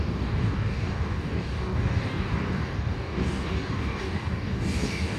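Train rolling past on the rails: a steady low rumble of wheels on track, with brief high-pitched wheel squeals about three and a half and five seconds in.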